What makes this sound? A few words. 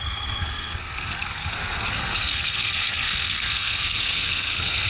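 wind noise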